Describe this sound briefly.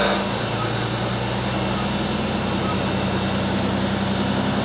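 Diesel railcar engine heard from inside the car, building power as the train pulls away from a standstill.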